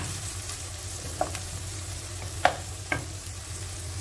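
Sliced onions sizzling in hot cooking oil in a nonstick wok, stirred with a wooden spoon that knocks against the pan about four times, the loudest knock a little past halfway.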